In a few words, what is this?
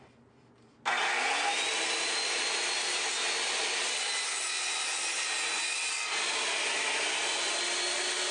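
circular saw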